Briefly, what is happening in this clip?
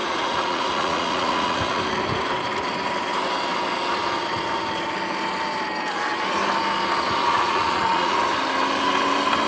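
Sur-Ron X electric dirt bike cruising on pavement: a steady high whine from its electric drive that rises and falls a little with speed, over tyre and wind rumble with occasional bumps.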